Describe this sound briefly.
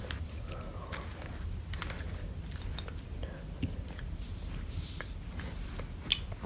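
Plastic pieces of a Calvin's Puzzle 3x3x5 cube clicking and snapping as they are picked up and fitted back onto the cube during reassembly: scattered faint, irregular clicks.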